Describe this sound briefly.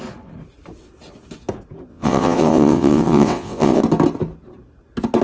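Toy blind-bag packaging being handled and opened by hand.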